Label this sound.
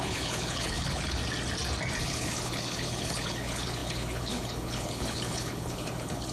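pouring water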